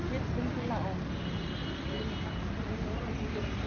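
A steady low rumble and hum of background noise, with faint people's voices mixed in.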